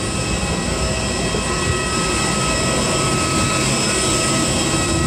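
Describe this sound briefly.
Steady whine and rumble of jet aircraft on an airport apron, several high tones held constant over a low rumble.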